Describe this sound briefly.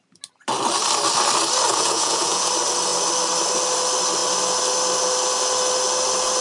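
Scattered clicks and knocks of chunks of beetroot and banana going into a glass blender jug.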